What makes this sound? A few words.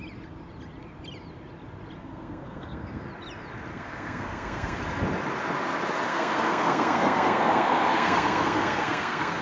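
car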